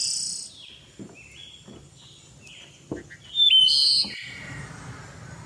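Birds chirping in short, high calls, loudest about three seconds in, with a few faint knocks in between.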